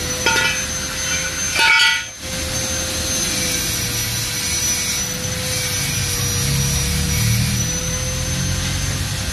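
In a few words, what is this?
welding machine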